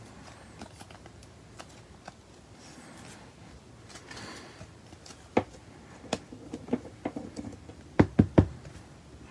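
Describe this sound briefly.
Baseball trading cards being handled: faint sliding and rustling as cards are flipped off a pack stack, with light clicks as they are set down on a table mat.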